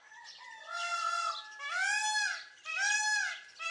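An animal call, a loud pitched cry that rises and falls, repeated about once a second.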